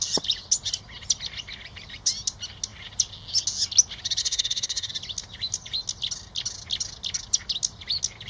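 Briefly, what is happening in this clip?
Reed-type (Acrocephalus) warbler singing: a long, fast, unbroken run of varied scratchy chattering and whistled notes.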